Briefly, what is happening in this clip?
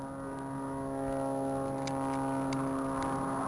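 Small propeller aerobatic airplane overhead, its engine droning at a steady pitch.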